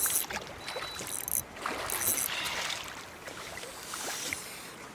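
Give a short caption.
Water sloshing against the side of a small fishing boat.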